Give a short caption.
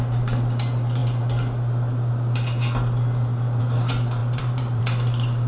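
Small metallic clicks and clinks as a screwdriver drives screws through a stainless steel grab bar's flange into the wall anchors.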